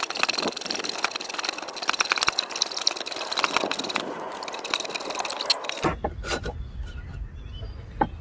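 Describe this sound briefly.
Hand hacksaw cutting through a wooden post, a steady rasp of back-and-forth strokes.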